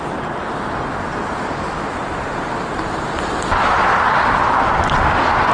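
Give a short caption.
Outdoor city traffic noise, a steady rumble and hiss.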